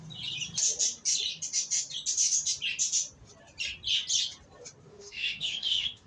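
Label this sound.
bird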